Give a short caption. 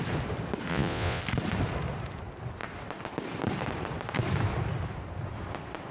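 Aerial firework shells bursting in quick succession: a dense run of sharp bangs and crackles with a rushing hiss between them.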